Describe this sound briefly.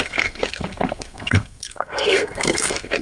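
Close-miked crunching and chewing of boneless sauced yangnyeom fried chicken.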